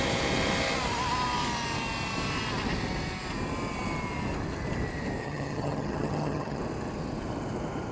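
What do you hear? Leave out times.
Nitro RC helicopter (T-Rex 700N DFC with a YS 91SRX glow engine) running in flight, its engine whine rising and falling in pitch as it manoeuvres low and comes down to land.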